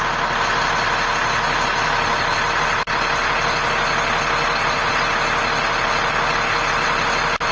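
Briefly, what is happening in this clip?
International 4300 box truck's diesel engine idling steadily, heard from inside the cab as an even hum and hiss with a few faint clicks.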